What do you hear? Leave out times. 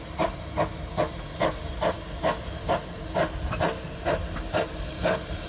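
A 1930 Baldwin 4-6-2 narrow-gauge steam locomotive approaching under steam.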